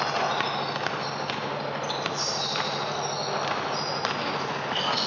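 Basketball game play on an indoor court: the ball bouncing with scattered sharp knocks, among short high sneaker squeaks and a steady background of players' noise.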